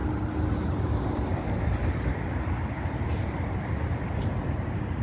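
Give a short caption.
Road traffic on a busy multi-lane road: a steady rumble of passing cars.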